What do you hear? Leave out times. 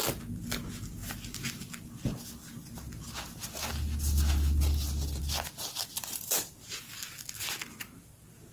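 Disposable diaper being fitted by hand, with scattered crinkles and rustles of its papery plastic and the tape tabs being pulled open and pressed shut.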